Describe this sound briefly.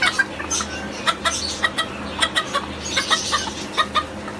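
A flock of bantam chickens clucking continuously, many short overlapping clucks, with a steady low hum underneath.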